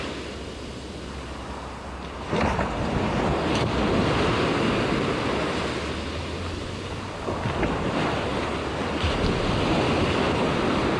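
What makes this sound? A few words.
ocean waves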